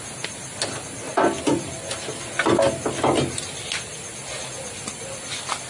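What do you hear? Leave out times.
Scattered knocks and clicks of hands and tools working on the rear engine compartment of a Bajaj RE auto-rickshaw.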